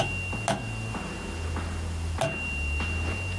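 Three sharp clicks and knocks from handling an airsoft rifle and picking its suppressor up off a table, with a thin steady high tone under them.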